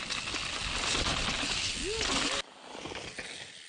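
A mountain bike's tyres rolling fast over a dirt and leaf trail while carving a corner, with wind rumble and knocks and rattles from the bike over the ground. The noise stops abruptly about two-thirds of the way through.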